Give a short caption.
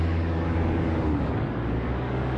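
Paramotor engine and propeller in flight.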